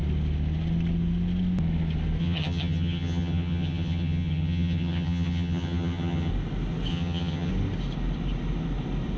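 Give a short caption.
Off-road 4x4 engine running steadily at low speed, heard from inside the vehicle.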